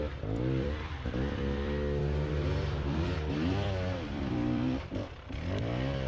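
Enduro motorcycle engine revving hard and falling back again and again, its pitch rising and dropping every second or two as the throttle is worked.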